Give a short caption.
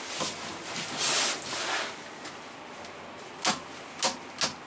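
Steering-column stalk lever in a Hidromek HMK 102B backhoe loader's cab being flicked through its detents.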